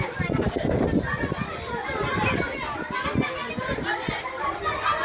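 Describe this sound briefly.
A crowd of schoolchildren chattering and calling out all at once, many voices overlapping.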